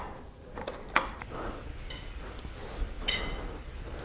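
Metal clicks and knocks of a doorway pull-up bar's steel brackets against a wooden doorframe as the bar is seated and loaded. A sharp click comes at the start and another about a second in, with a few lighter ones after.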